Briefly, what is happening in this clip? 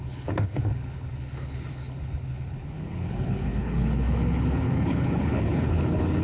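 McNeilus rear-loading garbage truck idling with a few sharp knocks as a can is banged on the hopper.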